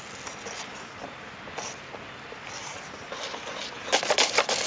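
Wire whisk stirring runny chocolate cake batter in a stainless steel bowl, soft at first, with a louder spell of quick scraping strokes against the bowl about four seconds in.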